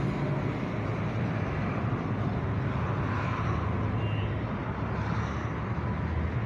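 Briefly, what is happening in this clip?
Steady road traffic noise: a continuous rush of passing vehicles.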